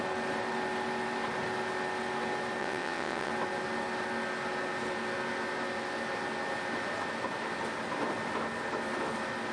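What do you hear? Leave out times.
Inside a JR 117-series electric train running at speed: the DC traction motors and gears give a steady whine of several fixed pitches over the rumble of wheels on rail.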